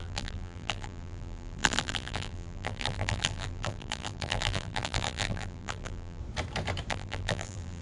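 Computer keyboard typing: a run of irregular key clicks that starts about two seconds in and stops shortly before the end.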